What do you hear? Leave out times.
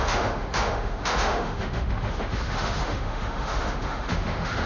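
Rapid rifle gunfire.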